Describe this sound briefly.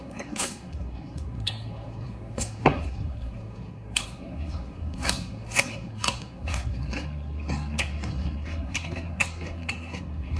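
Close-up chewing of braised chicken drumstick adobo, eaten by hand, with many short wet mouth clicks and smacks scattered irregularly throughout.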